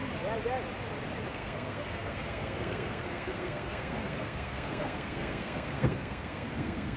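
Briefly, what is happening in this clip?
Steady rushing noise of heavy rain and floodwater on a city street, mixed with idling traffic and faint voices in the background.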